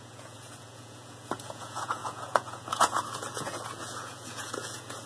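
Jewelry and its box being handled: light rustling and small clicks from about a second in, over a steady low hum.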